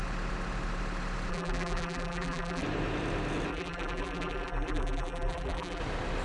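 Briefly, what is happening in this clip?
HEPCO backhoe loader's diesel engine running steadily, heard from inside the cab while the backhoe hydraulics are worked with the control levers.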